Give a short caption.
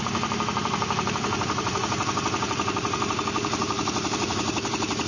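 Công nông farm truck's single-cylinder diesel engine running under load, with a rapid steady knock.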